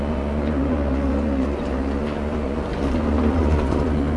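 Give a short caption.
An engine running at a steady speed.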